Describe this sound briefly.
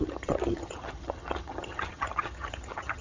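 Close-up eating sounds of a person slurping and chewing thick, chewy Chinese glass noodles.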